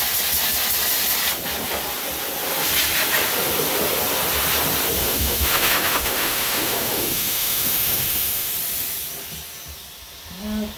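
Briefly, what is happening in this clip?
Hose-fed forced-air dog grooming dryer blowing, a loud steady rushing hiss that shifts a little as the nozzle is moved over the coat.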